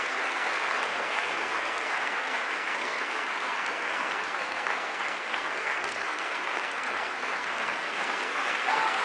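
Audience applauding steadily, with a single voice calling out briefly near the end.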